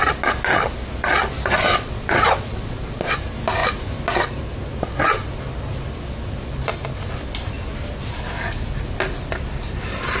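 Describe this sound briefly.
Metal spoon clinking and scraping against a plate.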